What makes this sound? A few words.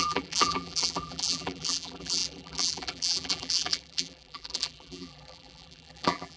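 ratchet wrench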